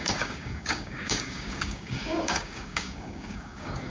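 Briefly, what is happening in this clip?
Brittle dalgona sugar candy being snapped piece by piece with the fingers along its outline: a few small sharp cracks at irregular intervals.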